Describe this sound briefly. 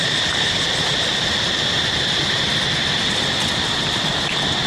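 Steady, high-pitched drone of insects.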